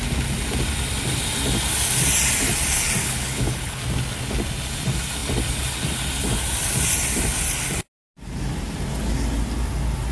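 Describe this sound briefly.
A car driving on a rain-wet street, heard from inside the cabin: a steady low engine and road rumble with the hiss of tyres on wet tarmac.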